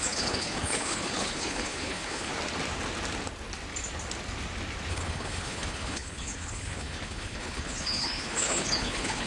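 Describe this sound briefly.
Steady heavy rain falling as an even hiss, with short high bird chirps now and then.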